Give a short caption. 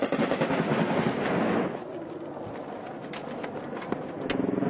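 Rifle and machine-gun fire in a firefight.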